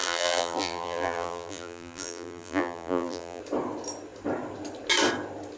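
A ladle stirring chicken curry in a pot, scraping and clinking against the pot's sides in irregular strokes, with wet sounds from the watery gravy just added. The sharpest clinks come about half a second in and near the end.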